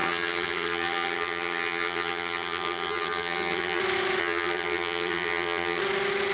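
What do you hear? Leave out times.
Brushless motors and 5x4 propellers of a QAV250 racing quadcopter (Sunnysky 2300KV motors), heard close up from its onboard camera: a loud, steady high whine that dips in pitch and climbs back several times as the throttle changes in flight.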